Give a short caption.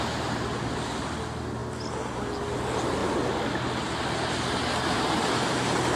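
Ocean surf breaking on a beach.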